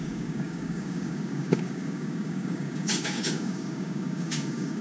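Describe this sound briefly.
Steady low mechanical hum.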